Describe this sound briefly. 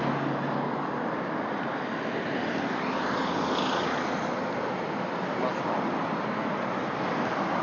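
Steady city road traffic noise.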